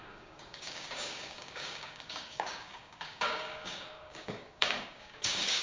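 Metal kennel parts knocking and clinking together as they are handled: a string of about ten sharp, uneven knocks, some with a short metallic ring.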